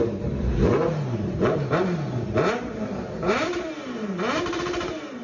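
Kawasaki Z900's inline-four engine, fitted with an aftermarket exhaust, revved in about half a dozen quick throttle blips, the pitch rising and falling each time, the last held briefly before dropping away. It is loud.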